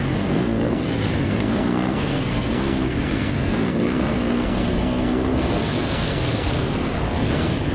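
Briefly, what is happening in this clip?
Dirt bike engine being ridden hard, heard from on the bike, its pitch rising and falling over and over as the throttle is opened and closed through the track's jumps and turns.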